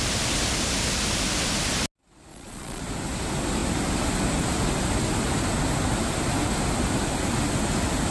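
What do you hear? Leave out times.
Steady, loud rush of a waterfall swollen with muddy floodwater after heavy rain, pouring over the ledge and churning in the river below.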